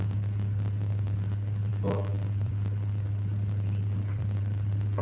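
Steady low electrical hum on a video-call microphone line, with faint muffled speech fragments about one and a half seconds in and near the end. The hum is the sign of a faulty mic connection: the other side could not hear the speaker.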